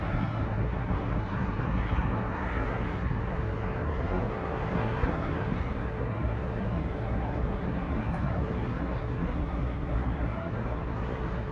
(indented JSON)
{
  "title": "Tsentralnyy rayon, Woronesch, Oblast Woronesch, Russland - Ul. Shishkowa in the morning",
  "date": "2014-06-10 10:42:00",
  "description": "recorded from a panel flat, 2nd floor, massive construcion going on opposite of streen. Olympus Recorder",
  "latitude": "51.71",
  "longitude": "39.19",
  "altitude": "147",
  "timezone": "Europe/Moscow"
}